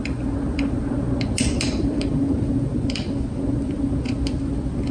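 Small Phillips screwdriver turning tiny screws out of a circuit board: faint scattered clicks and ticks, with two sharper clicks close together about one and a half seconds in and another near three seconds.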